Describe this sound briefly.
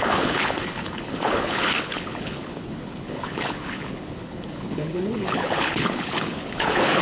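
Irregular splashing and sloshing of a person wading through shallow flooded brush, with twigs and stems brushing against clothing.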